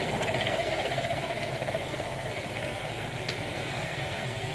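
Mi-8 twin-turbine helicopter running as it departs: a steady turbine and rotor sound with a fine rhythmic beat, slowly fading.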